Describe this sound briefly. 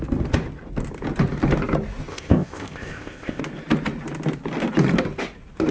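Plastic snowmobile windshield being handled and pressed onto the hood, its plastic tabs knocking and clicking irregularly against the mounts.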